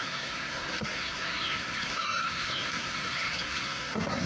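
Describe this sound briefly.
Idling Citybus double-decker: a steady hiss of engine and fan noise at the open front door.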